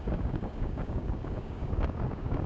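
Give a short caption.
Suzuki Burgman 650 scooter riding at about 50 to 60 mph: wind buffeting the microphone over the low drone of its parallel-twin engine.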